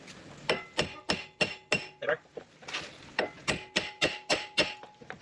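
Hammer blows on a steel drift held against a steering knuckle, cracking the lower ball joint's taper loose. The metallic strikes ring faintly and come in two quick runs: about five blows, a short pause, then about six more.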